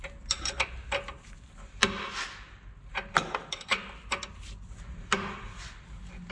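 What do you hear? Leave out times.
An open-end spanner working the nut of a threaded-rod bushing puller, pressing a rubber-metal control-arm bushing into its housing. It makes irregular metallic clicks, knocks and scrapes as the spanner is turned a little at a time and set back on the nut, with the bushing close to fully seated.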